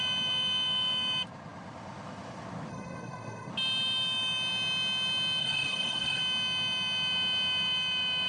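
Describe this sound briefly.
Cessna 170A stall warning horn sounding a steady buzzing tone, a sign that the wing is near the stall.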